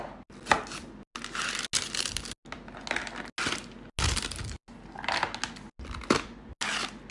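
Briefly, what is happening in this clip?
Snack packaging being opened and handled up close: cardboard boxes and foil packets torn and crinkled, and Pocky biscuit sticks tipped into ceramic dishes. It comes as many short rustles, cracks and knocks, broken off by abrupt cuts.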